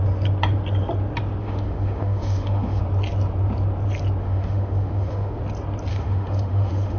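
Fingers squishing and mixing cooked rice with crispy okra fry on a plate, in short crackly bursts, with a few sharp clicks of a steel spoon and a steady low hum underneath.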